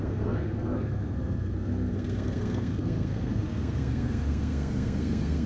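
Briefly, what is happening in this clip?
Can-Am Outlander 1000 ATV's V-twin engine running steadily under way on a rough gravel trail.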